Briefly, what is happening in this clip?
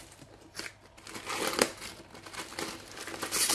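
Plastic shrink-wrap being torn open and peeled off a hardcover book, crinkling and crackling in irregular bursts.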